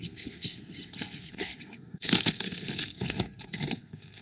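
A heated steel trowel cutting and scraping through rigid roof insulation board, with irregular crunching and tearing as the board is worked loose. The scraping grows louder and denser a little over one and a half seconds in.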